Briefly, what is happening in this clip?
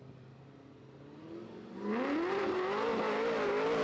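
A police-style siren on a Ford Crown Victoria yelps briefly.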